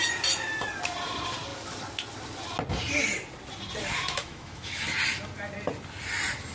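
A few sharp, scattered knocks of a steel butcher's cleaver against a wooden chopping block as a goat leg is cut, with voices talking in the background.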